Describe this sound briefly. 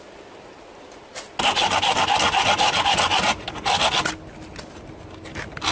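Large knife being struck into a green yew limb to cut V-notches through it.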